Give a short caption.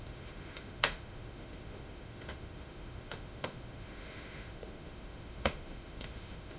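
A lock pick working the pin tumblers of a solid brass American padlock, whose driver pins are serrated. About a dozen sharp clicks come at irregular intervals.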